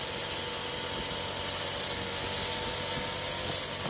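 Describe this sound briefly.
Motorized stand-up scooters running at a steady cruising speed: a steady motor drone whose pitch wavers slightly, over a constant rush of road and wind noise.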